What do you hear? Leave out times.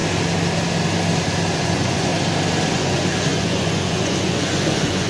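Steady low hum with a constant hiss.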